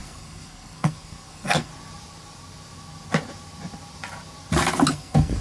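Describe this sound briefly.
Scattered sharp knocks and taps over a faint steady hum.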